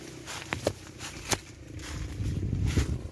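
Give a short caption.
Footsteps and rustling of avocado leaves brushing against a handheld phone as it is moved through the branches.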